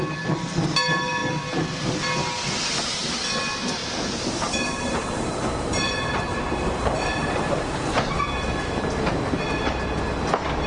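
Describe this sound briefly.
Steam locomotive #40, a 2-8-0 Consolidation, blowing its chime steam whistle in the grade-crossing signal (long, long, short, long) over the steady ringing of its bell, with the low rumble of the moving train.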